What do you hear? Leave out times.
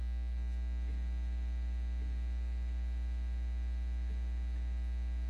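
Steady electrical mains hum with a dense stack of overtones, loud and unbroken.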